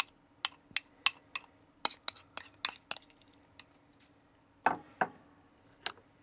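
Metal spoon clinking and scraping against a glass mixing bowl and a small round metal pan as thick cake batter is scraped out: a quick run of sharp clinks for the first three seconds or so, then a few louder knocks near the end.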